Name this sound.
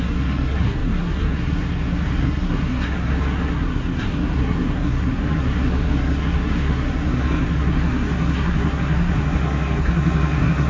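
tractor engine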